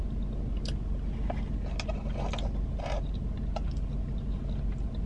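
A plastic spoon scraping and clicking in a plastic cup of thick ice cream, in scattered short strokes, over a low steady hum in a car's cabin.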